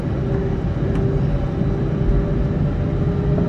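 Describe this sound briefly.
Jet airliner engines heard from inside the cabin while taxiing before takeoff: a steady low rumble.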